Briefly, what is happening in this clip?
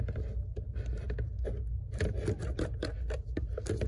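Small clicks, taps and scrapes of metal laptop parts as a MacBook Air's replacement display hinge is worked into place in the aluminium base.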